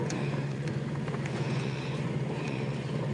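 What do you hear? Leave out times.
Boat engine idling with a steady low hum.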